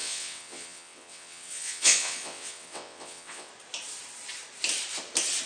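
Hand-held whiteboard eraser wiped across a whiteboard in a run of irregular rubbing strokes, the strongest about two seconds in.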